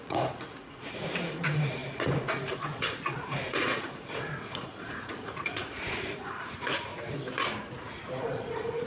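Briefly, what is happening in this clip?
A metal spoon stirring chopped onion and meat in a stainless steel pot, clinking and scraping against the pot with irregular clicks and a few sharper knocks.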